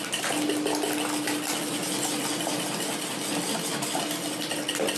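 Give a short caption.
Wire whisk beating eggs and sugar in a glass bowl: a continuous run of quick, irregular clicks and scrapes of the wires against the glass as the mixture is whipped pale.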